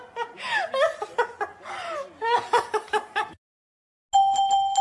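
A woman laughing and giggling in quick, high-pitched bursts, stopping about three and a half seconds in. After a short silence, a tinkling glockenspiel tune starts.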